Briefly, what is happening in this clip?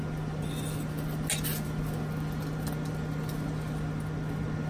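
Metal fork scraping and clinking on a solar-powered electric griddle while thin egg strips cook.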